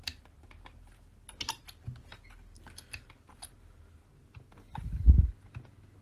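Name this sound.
computer keyboard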